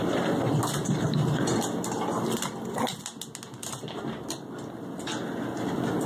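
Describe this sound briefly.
A Pomeranian's claws clicking and skittering on a tiled floor as it runs about excitedly, in quick irregular taps.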